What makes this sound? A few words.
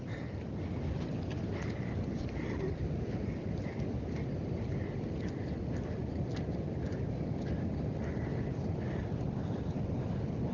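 ocean waves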